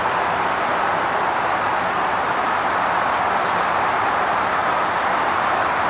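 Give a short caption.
Steady rolling rumble of a Flexity Outlook low-floor streetcar moving slowly around a loop track, over a constant background roar of traffic. A faint high whine holds steady throughout.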